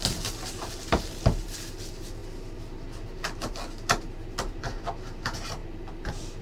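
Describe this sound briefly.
Hands handling Panini Pantheon trading-card boxes and cards on a tabletop: scattered light knocks and taps as the boxes are lifted and set down.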